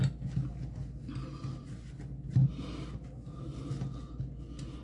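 Cloth napkin rustling and rubbing against a glass tabletop as it is rolled around a spoon and fork, with one sharp knock about two and a half seconds in.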